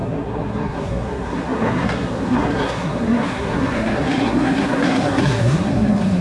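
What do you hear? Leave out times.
Personal watercraft engines running on open water, their pitch rising and falling as the riders throttle through turns.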